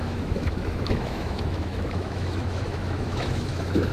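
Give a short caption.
River water rushing through a riffle around a small kayak, with occasional splashes against the hull, and a steady low rumble of wind on the microphone.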